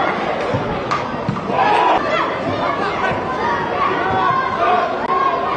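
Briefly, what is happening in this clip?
Unclear voices of football players and coaches calling out on the pitch during a match.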